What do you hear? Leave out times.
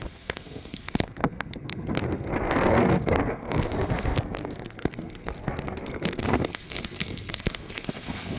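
Storm wind buffeting the microphone in gusts over heavy rain, with many sharp ticks of drops striking the camera.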